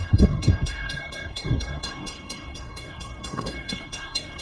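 Railroad grade-crossing bell starting up and ringing in rapid, even strokes, about five a second, the crossing warning of an approaching train. A few low thumps sound under it in the first two seconds.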